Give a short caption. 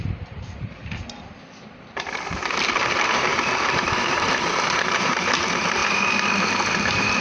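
Light clatter and knocks.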